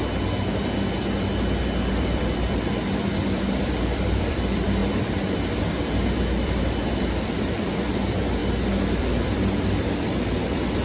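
2015 Nova Bus LFS transit bus approaching and pulling into the stop, its engine giving a steady low drone, with a short high hiss as it comes to a halt near the end.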